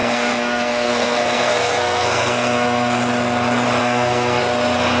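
Gas-powered backpack leaf blower running steadily at high speed: a loud, even drone with a held pitch and overtones.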